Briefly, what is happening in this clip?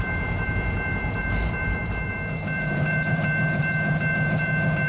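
Union Pacific diesel locomotive running as it hauls flat cars over a grade crossing.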